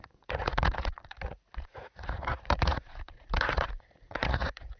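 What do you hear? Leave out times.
A trolled lure rig dragging and bumping over a lake bed of mussel shells and gravel, heard underwater: irregular bursts of scraping and crunching with short gaps between them.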